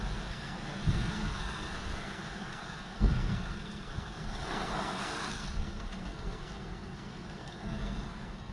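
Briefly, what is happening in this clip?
Seawater rushing and spraying over the deck of a Volvo Ocean 65 racing yacht sailing fast in gale-force wind, in repeated surges, with wind buffeting the microphone. A few sharp low thumps come through.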